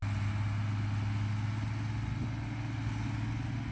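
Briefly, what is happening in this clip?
Farm tractor running steadily close by while pulling a round baler across a hay field.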